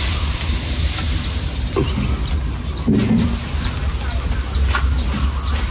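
Dull knocks of a tin cover being lifted off a straw-ash roasting pit and set down, the loudest pair about three seconds in, over a steady low rumble. A bird gives short, falling chirps about three a second through most of it.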